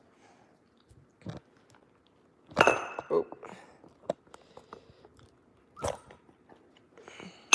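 Month-old Labrador puppies chewing and scuffling at play, with scattered short knocks and clatters. There are louder sharp noises about two and a half seconds in and the loudest near the end.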